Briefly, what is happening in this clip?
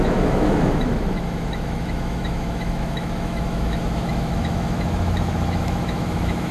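Bus diesel engine running parked during a stationary exhaust-filter regeneration.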